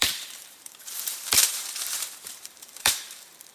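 Hatchet chopping a branch laid across a tree stump: four sharp strikes of the blade into the wood, unevenly spaced about one to one and a half seconds apart.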